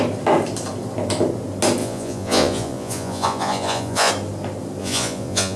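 Irregular plastic clicks and knocks as a 9-volt battery is snapped onto its connector and fitted into the battery compartment of a small plastic device, and the compartment cover is handled.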